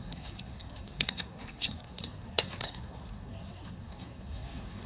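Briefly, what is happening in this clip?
Small plastic toy packaging being handled and torn open.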